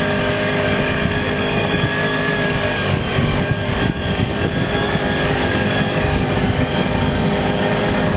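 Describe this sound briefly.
Engine of a small amphibious off-road vehicle on big low-pressure tyres running hard as it ploughs through icy river water, with water splashing around it. The engine note holds steady and shifts in pitch a few times, and there are a few short knocks.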